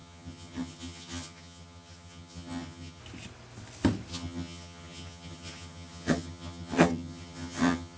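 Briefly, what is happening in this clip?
Gloved hand rubbing wet furnace mortar onto a nichrome-wire-wound iron barrel, with irregular knocks and scrapes as the barrel shifts on a wooden tabletop.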